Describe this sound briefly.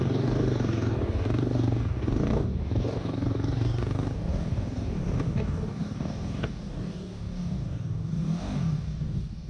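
Dirt bike engine running at low revs over rock, its pitch rising and falling as the throttle is worked, with a few brief knocks.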